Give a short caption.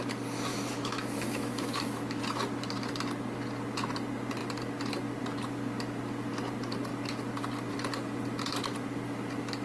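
Typing on a computer keyboard: an irregular run of key clicks over a steady low hum.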